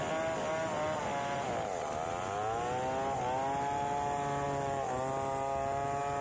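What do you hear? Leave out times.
Large two-stroke chainsaw, a Stihl 070-type, ripping lengthwise through a wadang hardwood log at high revs.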